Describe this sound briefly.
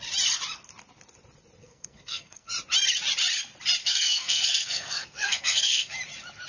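A flock of white-eyed parakeets (maritacas) screeching.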